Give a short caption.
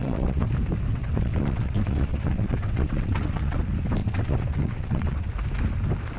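Wind buffeting a GoPro Hero 9's microphone as a Rocky Mountain Slayer Carbon 50 mountain bike is ridden along a trail: a steady low rumble, with many sharp rattles and knocks from the bike and its tyres over rough ground.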